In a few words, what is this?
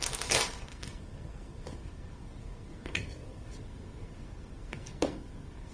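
card wrapper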